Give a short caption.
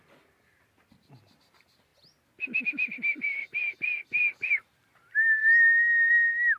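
A person whistling in a herder's pattern.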